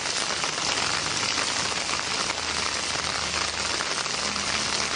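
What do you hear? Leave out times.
Heavy rain pouring steadily onto wet pavement and roofs, a dense, even hiss of drops with no let-up.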